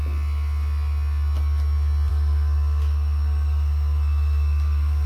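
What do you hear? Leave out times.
Handheld heat press giving a loud, steady low electrical hum while it presses, with a few faint clicks.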